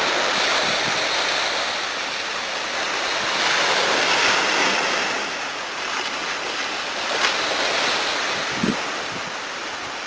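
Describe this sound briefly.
Small sea waves breaking on the beach.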